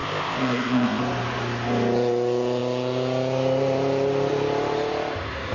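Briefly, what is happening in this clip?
Porsche 911 GT cars' flat-six engines driving past one after another under power, the engine note rising and falling with the revs and gear changes.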